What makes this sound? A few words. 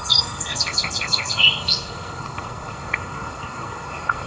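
turkey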